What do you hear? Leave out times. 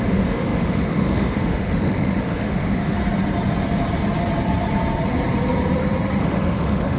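Chiba Urban Monorail suspended electric train running along its elevated guideway and moving away.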